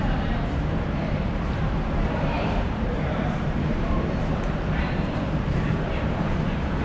neoscenes: south entrance lecture hall
6 May, 10:31